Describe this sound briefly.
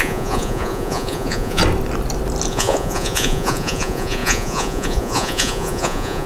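Close-miked chewing of steak and asparagus, with many short wet mouth clicks and smacks throughout and a few sharper clicks, over a faint steady hum.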